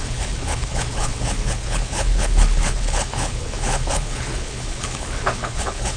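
A paintbrush scratching faintly on canvas in quick, short strokes, several a second.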